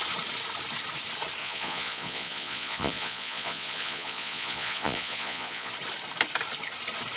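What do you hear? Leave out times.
Water running in a steady trickling pour.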